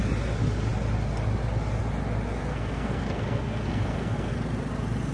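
City street traffic noise: a steady low engine hum from vehicles running close by, under a general wash of roadway noise.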